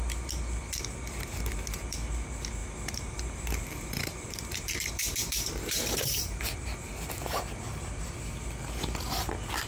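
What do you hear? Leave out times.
A small cardboard box being worked open by hand: scattered clicks, scrapes and rustles of card and plastic.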